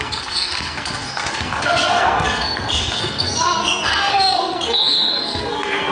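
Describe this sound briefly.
Basketball game in a sports hall: the ball bouncing on the wooden floor amid players' and spectators' shouts.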